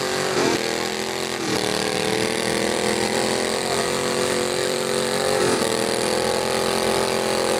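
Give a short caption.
Garden tractor engine running hard.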